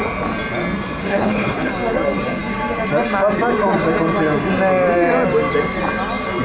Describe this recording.
unterhaltung, französisch, herberge, restaurant, hütte